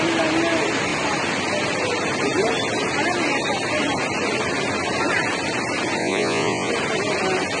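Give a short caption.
Steady rush of water, even and unbroken, with faint voices behind it.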